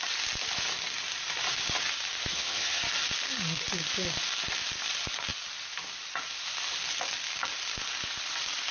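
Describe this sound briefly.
Sliced onion sizzling steadily as it fries in hot cooking oil, with frequent sharp clicks and pops over the hiss. The onion is being cooked until it begins to caramelize.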